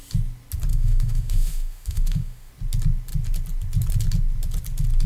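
Typing on a computer keyboard: quick runs of dull keystrokes, with a short pause about two seconds in.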